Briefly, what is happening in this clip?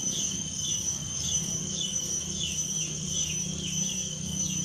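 Insect chorus in grassland: a steady high trill.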